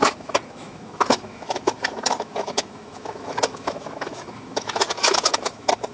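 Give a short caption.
Small hard-plastic clicks and taps, irregular and sharp, as plastic cutlery is set into the utensil compartment in a plastic bento box lid and pressed into place.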